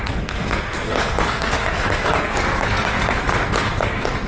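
Audience applauding: many overlapping hand claps.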